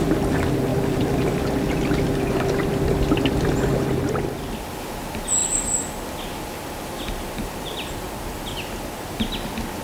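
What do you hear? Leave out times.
Water lapping and trickling close by, a light, continuous splashy dribble.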